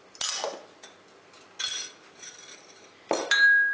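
A metal spoon and a small glass bowl clinking on the table, three sharp knocks; the last clink, about three and a half seconds in, leaves the glass ringing with a clear tone that fades away.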